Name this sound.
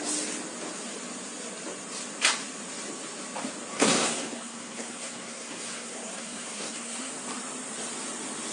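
sprayer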